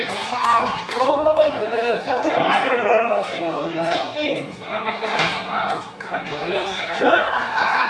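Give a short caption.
Table tennis ball clicking off the paddles and bouncing on the table in quick rallies, a run of sharp clicks.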